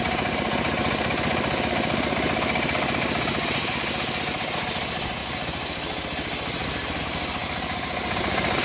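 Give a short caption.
Homemade bandsaw mill ripping teak boards.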